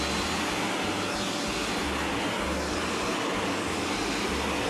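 TurboVac Pro handheld vacuum cleaner running steadily at full speed, a motor whine under loud rushing air, as it is pushed over a carpet.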